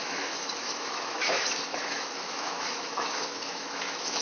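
Flour-coated chicken drumsticks deep-frying in a pan of hot oil: a steady sizzle with a few sharper pops.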